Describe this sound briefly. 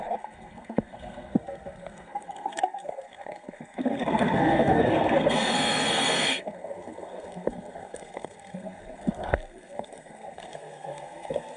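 Underwater breathing through a scuba regulator.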